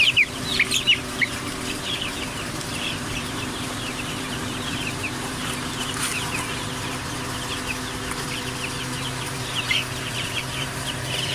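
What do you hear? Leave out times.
A flock of young Lohmann Brown chicks peeping continuously with short, high, falling calls.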